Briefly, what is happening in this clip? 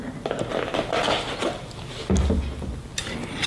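Close-miked eating sounds of a person chewing and swallowing, with sharp mouth clicks now and then and quieter gaps between.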